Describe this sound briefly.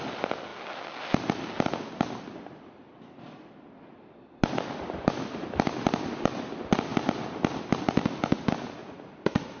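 Aerial firework shells bursting in quick succession: sharp bangs over a dense crackle.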